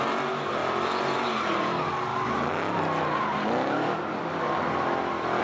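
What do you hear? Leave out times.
A car doing donuts: its engine revs up and down over and over while the tires squeal and skid on the asphalt.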